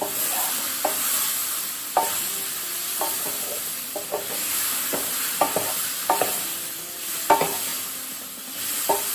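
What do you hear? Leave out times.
Sliced mushrooms with garlic and herbs sizzling in butter in a frying pan as they sauté and start to sweat.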